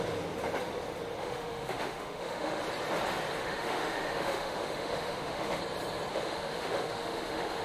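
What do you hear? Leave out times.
KiHa 40 diesel railcar running, heard from inside the car.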